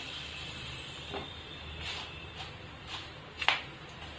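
Oiled thepla flatbread roasting on a flat griddle with a soft hiss, pressed down and scraped by a stainless-steel spatula, with a few light taps and one sharp metal clink a little past halfway.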